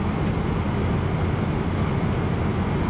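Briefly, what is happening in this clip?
Steady roar of the cabin noise inside a Boeing 777-300ER airliner in cruise: the constant rush of airflow and engine noise, with a few light clicks.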